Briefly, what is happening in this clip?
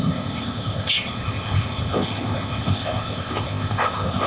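Diesel engines of several crawler excavators running in a steady drone. Sharp knocks break through it now and then.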